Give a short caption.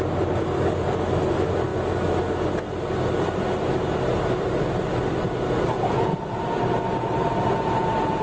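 Single-engine propeller plane's engine and propeller heard from inside the cabin during landing and rollout: a loud, steady drone whose engine tones slowly fall in pitch as the plane slows.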